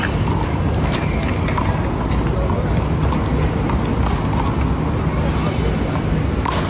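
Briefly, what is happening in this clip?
A handball slapped and striking the concrete wall.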